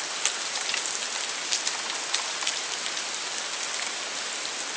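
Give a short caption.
Snow melting off sunlit conifer branches.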